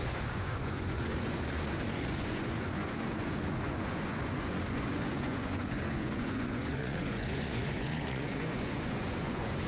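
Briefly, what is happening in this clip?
KTM 250 EXC TPI two-stroke dirt bike engine revving up and down under load while riding a motocross track.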